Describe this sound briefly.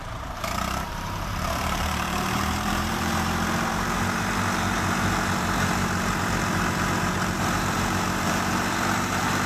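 Swaraj 735 XT tractor's three-cylinder diesel engine working under load as it pulls a trailer through mud.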